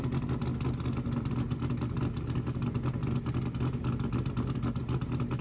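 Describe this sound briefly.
Engine of a custom Toyota FJ-style Land Cruiser pickup running at low speed, a loud, steady, deep hum.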